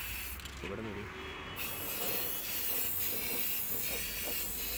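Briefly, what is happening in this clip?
Aerosol spray paint can hissing in long bursts.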